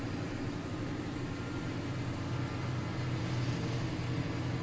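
Claas tractor engine running steadily under load, driving a trailed Özen İş forage chopper through its PTO shaft on the 540-economy setting, heard from inside the cab as an even low drone.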